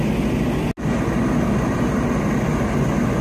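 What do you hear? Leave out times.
Fire apparatus engines running steadily in a loud, even drone.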